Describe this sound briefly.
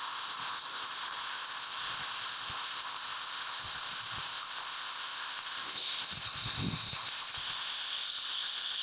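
Steady hiss of static from a ghost-box radio app.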